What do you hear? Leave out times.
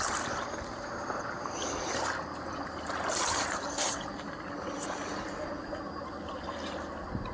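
Small waves lapping and splashing against a gravel riverbank in irregular surges.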